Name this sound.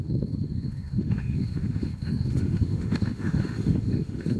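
wind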